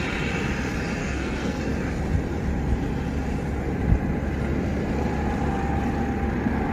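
Steady low rumble of a boat's motor running, with a couple of faint knocks.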